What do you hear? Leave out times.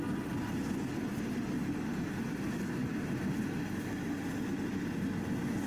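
Kubota DC70 combine harvester running steadily, a continuous loud machine drone with a constant low hum.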